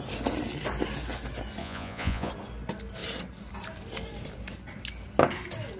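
Metal spoon and cutlery clinking and scraping against bowls and dishes during a meal, in scattered knocks, with the sharpest clink about five seconds in.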